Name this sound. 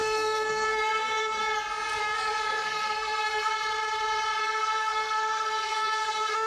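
horn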